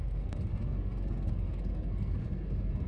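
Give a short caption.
Steady low rumble of a car's road and engine noise heard from inside the cabin while driving at highway speed on a rain-soaked road.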